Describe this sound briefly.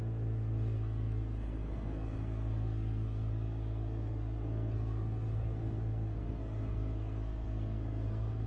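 A fishing boat's engine running at low trolling speed: a steady, unchanging low drone.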